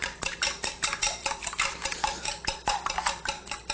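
Wire whisk beating raw eggs in a ceramic bowl: a fast, uneven run of clicks as the wires strike the bowl's sides, several a second. The eggs are being lightly scrambled to break up the whites and yolks.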